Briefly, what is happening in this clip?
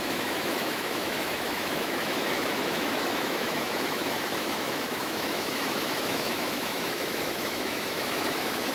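Heavy thunderstorm rain pouring down steadily, an even hiss with no thunder claps.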